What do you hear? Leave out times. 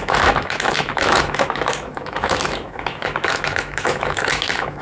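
Clear plastic bag wrapped around an air purifier filter crinkling as hands pull and handle it, in a stream of irregular crackles.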